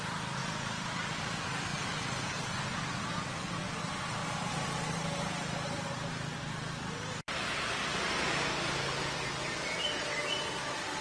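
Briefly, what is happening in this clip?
A motor vehicle engine running steadily.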